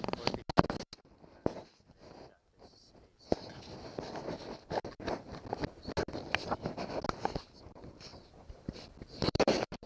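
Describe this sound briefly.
Hard plastic parts of a ride-on toy being handled and worked loose by hand, making irregular scraping, clicking and knocking with a few sharper knocks.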